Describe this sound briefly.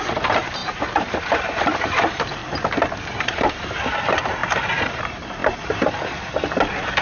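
A draught horse pulling a wooden cart loaded with logs along a dirt track: a steady run of irregular knocks and clicks from the hooves, the wooden wheels and the shifting load.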